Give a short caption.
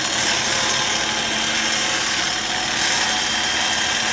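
Band saw ripping a hardwood cladding board lengthwise to 12 mm: the saw runs and cuts continuously, an even noise with a steady high tone through it.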